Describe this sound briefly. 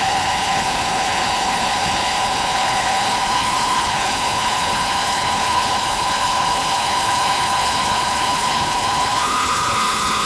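FPV quadcopter's brushless motors and propellers whining as heard from the camera on board, their pitch moving with throttle.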